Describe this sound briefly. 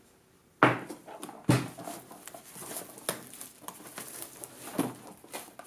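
Clear plastic shrink-wrap crinkling and tearing as it is worked and peeled off a cardboard product box, with irregular sharp crackles and rustles and a few louder sharp snaps or knocks as the box is handled.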